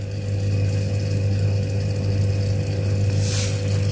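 A steady low hum, with faint bubbling from a tomato beef curry simmering in an open pressure cooker. A brief soft hiss about three and a half seconds in.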